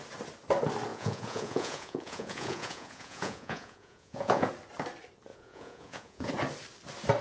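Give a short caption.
Plastic bubble wrap and a cardboard box being handled as a barcode scanner is unpacked: irregular crinkling and rustling, with scattered sharp knocks and clicks.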